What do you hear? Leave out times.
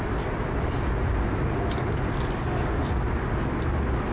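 Steady outdoor background noise, a low rumble with scattered faint clicks and ticks.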